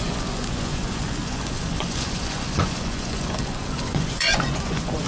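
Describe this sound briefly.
Egg omelette sizzling steadily on a flat-top griddle.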